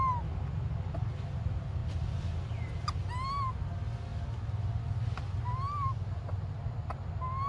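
Long-tailed macaque giving four short whimpering coo calls, each rising and then falling in pitch, over a steady low rumble.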